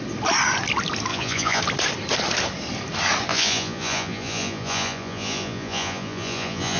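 Water splashing and trickling, with a few sharp clicks in the first half, then a steady run of short swishes about two and a half a second.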